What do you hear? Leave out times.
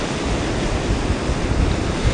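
Surf breaking on a sandy shore.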